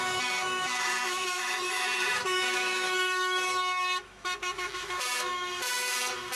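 Truck air horns sounding in long held chords, breaking off briefly and then sounding again, over a convoy of trucks pulling away.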